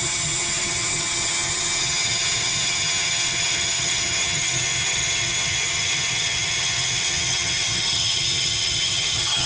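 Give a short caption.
Walkera F210 quadcopter's brushless motors whining steadily with no propellers fitted. They keep running with the transmitter switched off, because the failsafe does not cut them.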